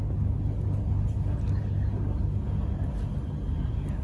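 A steady low background rumble, with a few faint light clicks of small plastic toy ice cream cones handled between the fingers.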